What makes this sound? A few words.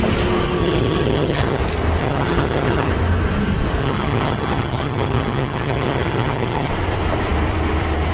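bird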